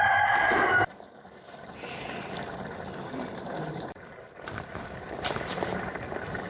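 A metal ladle scraping and stirring in a large aluminium cooking pot of rice, with a few ringing high tones over a low hum, stopping abruptly about a second in; after that only a faint hiss.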